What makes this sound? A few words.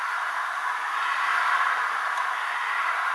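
traffic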